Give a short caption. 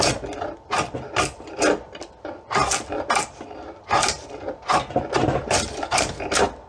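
Draw knife shaving Osage orange wood off the back of a bow stave, cutting away the wood above the chosen growth ring.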